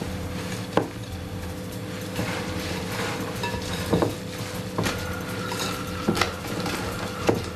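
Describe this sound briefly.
Hand whisk stirring cake batter in a mixing bowl, clinking and scraping against the bowl.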